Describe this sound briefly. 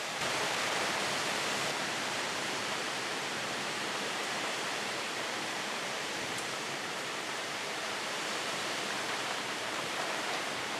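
Heavy thunderstorm downpour, a dense steady hiss of rain with wind driving it through the trees.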